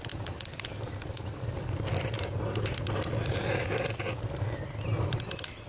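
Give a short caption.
Wood logs burning in an open fireplace, crackling with frequent, irregular sharp pops and snaps over a steady low rumble.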